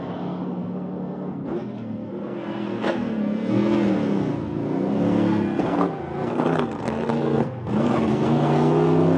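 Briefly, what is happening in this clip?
Big-block V8 of a 1963 Ford Galaxie 500 race car, thought to be a 7.0-litre 427, accelerating hard uphill. Its note climbs in pitch through the gears.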